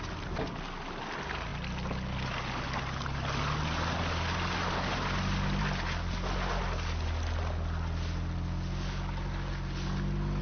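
SUV engine running at low revs while crawling a trail, its pitch stepping up and down, with a rush of noise swelling through the middle and a single sharp knock under half a second in.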